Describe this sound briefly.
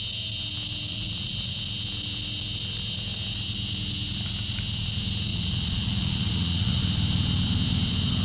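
Resonant cicada (Neotibicen resonans, formerly Tibicen resonans) calling: a loud, continuous, steady high-pitched buzz that does not break.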